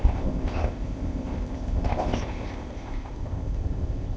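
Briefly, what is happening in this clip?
Jeep Wrangler TJ crawling over loose rock: the engine runs low and steady while the tyres grind over stones, with scattered knocks and rattles from the body and suspension.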